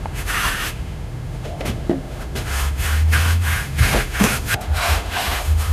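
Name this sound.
wood scraping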